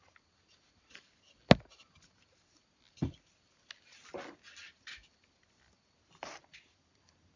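Handling noise from a Makita cordless impact driver turned over in the hands: a sharp plastic click about one and a half seconds in, a duller knock about a second later, and a few faint rubs and taps.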